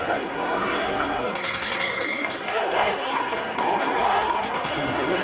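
A boxing ring bell rings briefly about one and a half seconds in, signalling the end of the round, over the steady chatter and shouting of the crowd in the hall.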